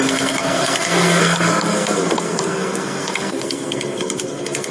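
Rapid, irregular light taps and clicks of hand carving tools working wood, several a second.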